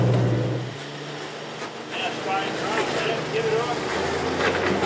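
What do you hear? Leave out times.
Jeep Cherokee XJ engine pulling at low revs as it crawls up a rock ledge, the note rising and falling with the throttle.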